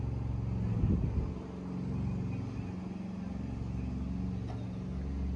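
A motor vehicle engine running with a steady low hum, with a brief change about a second in.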